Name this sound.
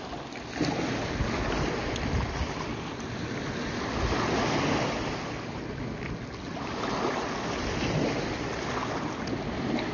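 sea waves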